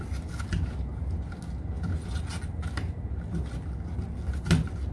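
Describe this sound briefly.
Insulated wires being pushed and folded into a metal junction box by gloved hands: rubbing and scraping of wire against the metal box, with scattered sharp clicks, over a steady low hum.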